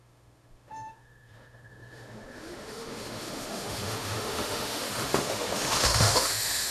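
RC-converted LEGO passenger train running on plastic track, its wheels rattling and clicking over the rail joints along with the hum of its small electric drive motor. It grows louder as the train comes round the oval and is loudest about six seconds in as it passes close by, then eases off.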